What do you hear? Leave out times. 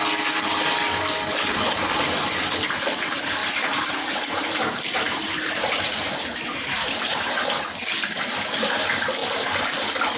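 Tap water running into a steel pan as cut rohu fish pieces are rinsed in it.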